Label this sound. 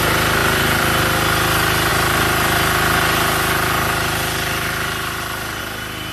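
engine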